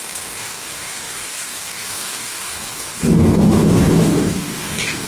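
Heavy rain falling steadily on pavement. About two and a half seconds in, a loud clap of thunder rumbles for about a second and a half, with a short second burst near the end.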